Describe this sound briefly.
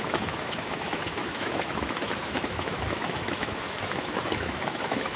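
Heavy rain falling steadily on a tarpaulin shelter overhead.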